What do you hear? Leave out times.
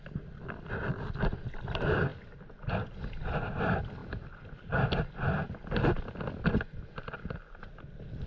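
Sea water splashing and lapping against paddleboards, with irregular knocks and splashes from gear and paddle handling on the boards, louder in stretches.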